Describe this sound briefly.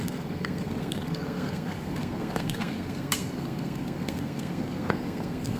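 Eating sounds: chewing.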